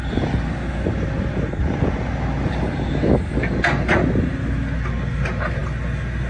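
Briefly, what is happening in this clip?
Hitachi ZX130LCN-6 14-tonne excavator's diesel engine running under load while the boom and bucket are worked hydraulically, with several sharp knocks.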